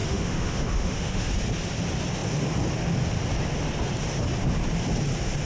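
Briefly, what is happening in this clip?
Typhoon winds gusting hard with rain sheeting across open ground. Heavy wind buffeting on the microphone makes a steady low rumble under the hiss of the rain.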